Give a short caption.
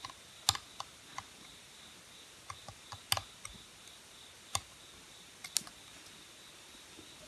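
Seal-carving knife cutting into the face of a stone seal: sharp, irregular clicks, sometimes several in quick succession, as the blade chips out the stone.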